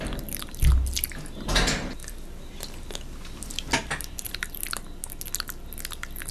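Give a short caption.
Close-miked wet mouth sounds from a 'cat bath' spit-painting ASMR routine: licking and spit with a dense run of small wet clicks.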